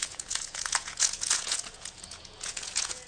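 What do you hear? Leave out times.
Plastic Olino wafer wrappers crinkling and tearing as packet after packet is opened by hand, in irregular bursts of crackle.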